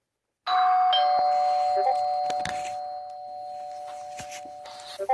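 Two-note doorbell chime: a higher "ding" and then a lower "dong" about half a second later, both ringing on and fading slowly until they cut off, with a few clicks over them. A short chat-message notification blip follows near the end.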